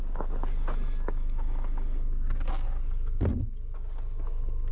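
Car's rear hatch swinging open, with a steady hum, a clunk about three and a half seconds in, and a louder bump at the very end.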